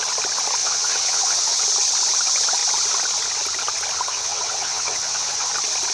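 Running water of a stream babbling over stones, a steady rushing with many small splashes, fading in at the start and beginning to fade out near the end.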